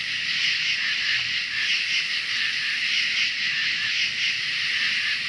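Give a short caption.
A dense, steady, high-pitched chorus of night insects, unbroken throughout.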